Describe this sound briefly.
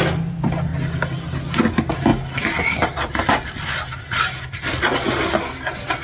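Cardboard shipping box being cut open and handled: scattered short scrapes, rubs and taps as the sealed flaps are worked loose.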